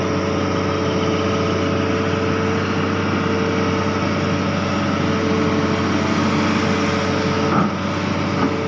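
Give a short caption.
Hitachi Zaxis 210F amphibious excavator's diesel engine running steadily under load while the machine moves through a river, heard from the operator's cab. A whine rides over the engine and drops out briefly a few times.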